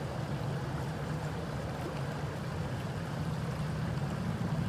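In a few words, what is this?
stream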